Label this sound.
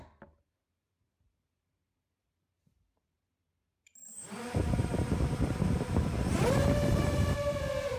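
drone motors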